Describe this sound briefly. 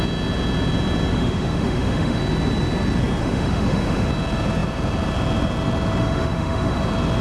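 Airbus EC130 helicopter in flight, heard inside the cabin: a steady, loud rotor and turboshaft engine rumble with a thin steady turbine whine above it.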